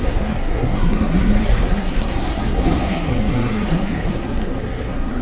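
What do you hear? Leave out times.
MAN Lion's City A20 NL low-floor city bus under way, heard from inside the passenger cabin: engine and drivetrain running, the pitch rising and falling a few times as the bus speeds up and slows.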